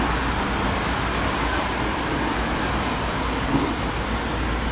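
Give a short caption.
Steady city-street traffic, cars and trams passing on a busy road, with a deep rumble.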